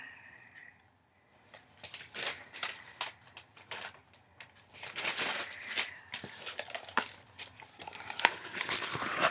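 Magazine pages being handled and turned: paper rustling and crinkling with sharp irregular flaps, growing busier and louder in the second half.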